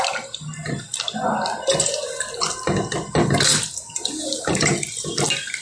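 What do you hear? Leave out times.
Dried salted fish being washed by hand in water in a stainless steel bowl: irregular sloshing and splashing, with scattered short clicks.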